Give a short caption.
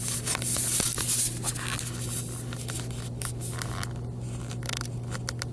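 Handling noise.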